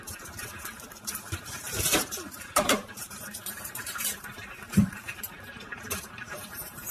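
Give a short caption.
Onion being handled and peeled with a knife over a cutting board: dry papery skin rustling and crackling.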